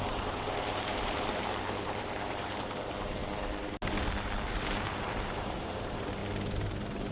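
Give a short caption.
Bell UH-1Y Venom and AH-1 Cobra military helicopters flying past.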